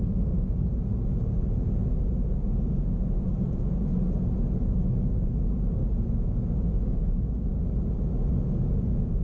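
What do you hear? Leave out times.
A car driving at a steady pace on an asphalt road: a steady low rumble of engine and tyre noise that does not change.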